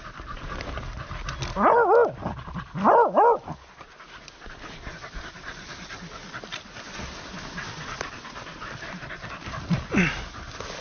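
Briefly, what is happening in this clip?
Beagle hounds baying with wavering, drawn-out cries.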